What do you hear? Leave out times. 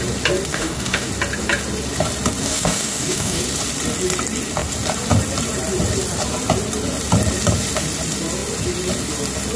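Chopped onion and browned garlic sizzling in hot oil in a nonstick pan, stirred with a slotted spatula that scrapes and clicks against the pan again and again.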